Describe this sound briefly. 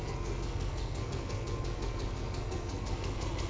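Passenger train at the platform with its engine and equipment giving a steady low rumble and an even hum.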